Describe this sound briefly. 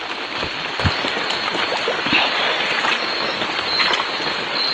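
Footsteps and leaves and branches rustling as people push through dense forest undergrowth.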